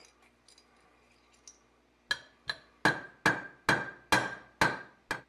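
Small non-marring hammer tapping a steel roll pin into an AR-15 upper receiver to start it in the forward assist: eight light, evenly paced taps, about two a second, each with a short metallic ring. Before the taps there are a few faint clicks as the pin is set in place.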